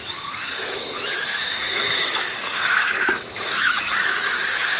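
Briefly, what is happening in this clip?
A 1/14-scale Vaterra Kemora electric RC rally car's motor and four-wheel-drive drivetrain whining, rising and falling in pitch as it speeds up and slows. The whine cuts out abruptly several times, when the throttle is let off or the brake is applied.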